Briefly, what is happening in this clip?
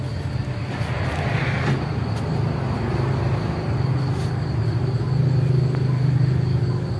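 Crickets chirping steadily at night over a low steady hum.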